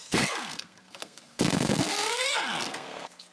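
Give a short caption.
Pneumatic impact wrench working the wheel nuts of a wheel loader, run in two loud bursts whose pitch falls as each one winds down. Quieter rapid rattling and a steady hum with a few ticks follow.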